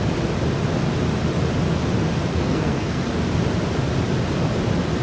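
Steady, even rushing noise with no distinct bird calls or other events.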